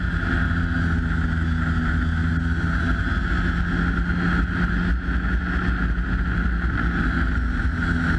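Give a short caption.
Polaris 340 Classic snowmobile's two-stroke engine running steadily under way, its pitch easing and rising a little a few times as the throttle changes.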